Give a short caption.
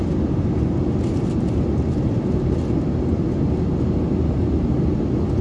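Steady cabin noise aboard an Embraer 145 regional jet on its descent: an even, low rush of engine and airflow noise that does not change.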